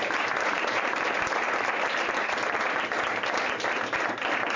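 A small group of people applauding, clapping their hands in a dense, steady patter.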